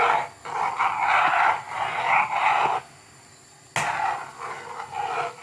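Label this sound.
spoon stirring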